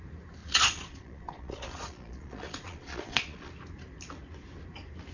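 A person biting and chewing a crisp tostada shell, with scattered crunches, the loudest about half a second in.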